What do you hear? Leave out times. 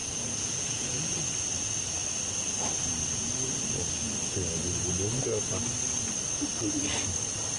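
Insects buzzing in one steady, unbroken high-pitched tone, with faint voices underneath.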